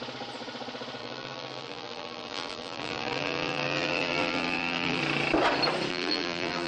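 Motorcycle engine driving a rope hoist. It runs steadily at first, then gets louder from about two and a half seconds in, with a high whine, as the load is pulled up. A single sharp knock comes a little before the end.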